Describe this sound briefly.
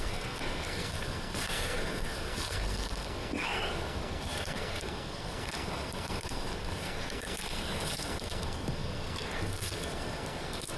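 Cord being wrapped and pulled tight to lash a wooden crossbar to a sapling post, heard as rustling handling noise with scattered small clicks and scrapes.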